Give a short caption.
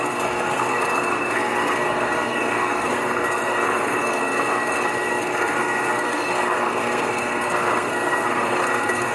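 Grizzly lathe running steadily at constant speed, its motor giving a continuous hum with a fixed whine.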